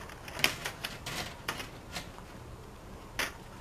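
Lengths of metal wire clicking and scraping against each other and the tabletop as they are gathered by hand, a string of irregular light clicks with the sharpest about half a second in.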